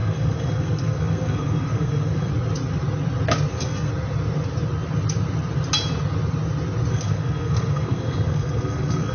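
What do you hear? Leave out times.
Metal tongs clicking against a pan as lettuce is turned in boiling water, over a steady low rumble from the stove.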